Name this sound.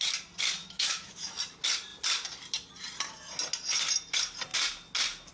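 wire brush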